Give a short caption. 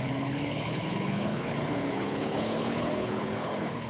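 Drag-race car engines revving and accelerating, the pitch climbing and dropping through gear changes.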